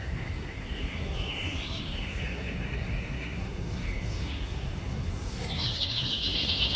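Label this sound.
bird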